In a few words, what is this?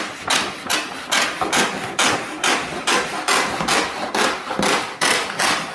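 scissors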